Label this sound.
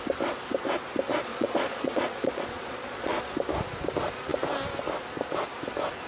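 bees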